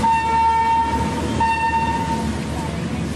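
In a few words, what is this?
train horn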